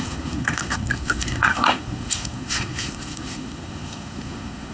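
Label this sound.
slime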